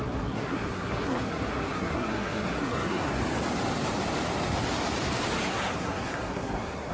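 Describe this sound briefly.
Ocean surf breaking and washing in over shallow water on a sandy beach.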